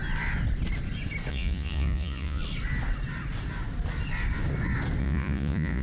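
Birds calling from the trees, many short scattered calls overlapping, over a steady low rumble of footsteps and wind on the microphone.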